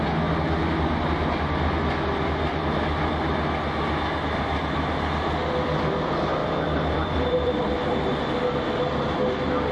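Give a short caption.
Class 143 Pacer diesel multiple unit running along the platform, its underfloor diesel engines giving a steady low drone with wheel noise on the rails.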